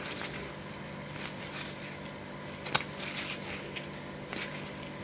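Playing cards being handled, with faint rustles and light taps of card on card, the sharpest a click about two and a half seconds in. A low steady hum sits under it.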